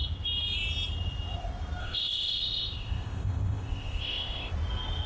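Busy road traffic below with several short, high-pitched horn toots, over a steady low rumble.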